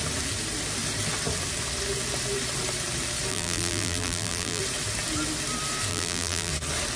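Diced chicken breast sizzling steadily in vegetable oil in a hot frying pan, hot enough to spatter, with a spatula stirring it near the end.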